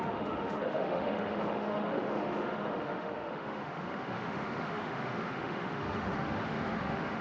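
Garden-scale model trains running in a busy exhibition hall: a steady noisy rumble of wheels and hall hubbub, with a low hum that stops about three and a half seconds in.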